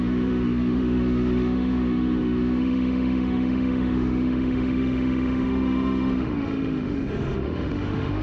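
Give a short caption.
Single-cylinder four-stroke trail motorcycle engine running under load. Its revs rise and fall several times.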